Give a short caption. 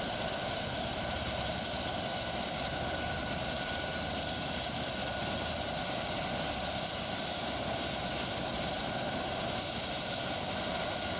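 Helicopter heard from inside the cabin in flight: a deep steady rumble with a steady multi-tone whine.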